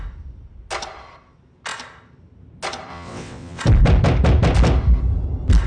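Action-film trailer soundtrack: single sharp gunshot-like cracks, each ringing briefly, about once a second. About three seconds in, a heavy low boom starts and runs under a rapid volley of shots.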